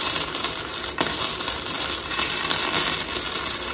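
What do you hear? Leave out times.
Electric arc welder crackling steadily as a bead is laid on the raw steel frame tubing of a pit bike.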